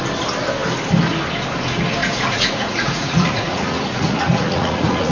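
Water running from a tap into a bathroom sink, with small splashes and drips.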